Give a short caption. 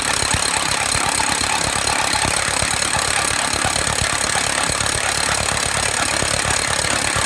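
A large rotary hammer drives a 1.5-inch masonry bit into solid rock, several inches deep into the hole, with a steady, rapid, continuous hammering.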